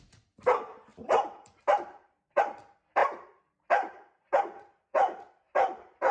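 A dog barking in a steady series of about ten loud barks, roughly one every half second or so, starting about half a second in after a few faint clicks. She is barking in protest because her owner wants to brush her.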